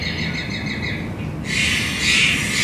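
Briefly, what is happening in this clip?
Field recording of Steller's jays at a feeder during a sharp-shinned hawk call playback. A short, rapid pulsed call comes first.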